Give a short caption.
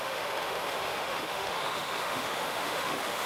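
Caterpillar C13 inline-six diesel in a 2007 Peterbilt 379 idling steadily.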